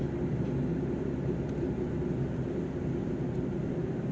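Steady engine and road noise inside a moving vehicle's cabin: an even low hum with faint steady engine tones.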